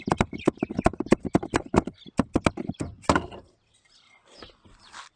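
Mallet hammering rapidly on the end of a timber block held against the plastic retaining ring of a fuel pump in the fuel tank, several sharp knocks a second, knocking the ring round to loosen it. The blows stop about three seconds in, leaving only faint shuffling.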